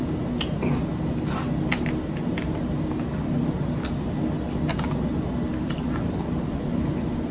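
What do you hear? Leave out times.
Close-up eating sounds: chewing and small wet mouth clicks, with a plastic fork and spoon clicking and scraping on a plate, scattered irregularly over a steady low hum.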